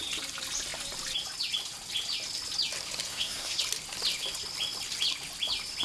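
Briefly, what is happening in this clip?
Running water with a steady rushing hiss, overlaid by a run of short, high, repeated chirping calls and a few scattered knocks.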